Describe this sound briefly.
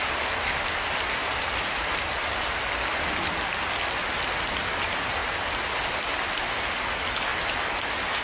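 Steady rain falling, a dense hiss with scattered sharp drop ticks.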